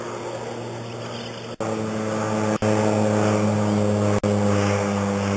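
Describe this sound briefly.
Propeller aircraft flying overhead.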